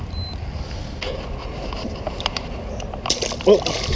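Wind rumble and handling noise with scattered small clicks, then a sharp splash a little past three seconds in as the bass is dropped back into the water.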